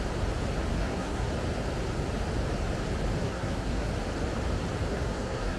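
Cascade of falling water, rushing steadily and evenly.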